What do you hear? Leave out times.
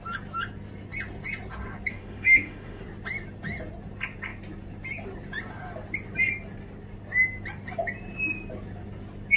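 Male Eurasian bullfinch singing: a broken string of short, creaky whistled notes mixed with sharp high ticks.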